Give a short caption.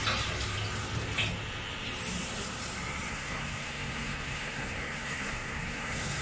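Kitchen tap running into a stainless steel sink while a metal pot is washed and rinsed, with a few short clinks.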